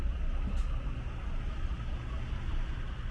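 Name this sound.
traffic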